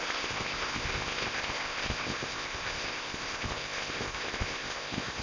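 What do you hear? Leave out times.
Steady rain falling: an even hiss dotted with many small drop hits.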